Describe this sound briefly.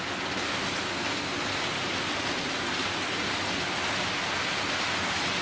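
Märklin model trains rolling over the layout's track.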